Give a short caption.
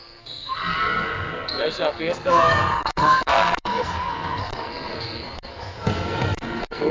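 Athletic shoes squeaking on a hardwood sports-hall floor as players run and cut, in repeated short high squeals, with players' voices calling out at times.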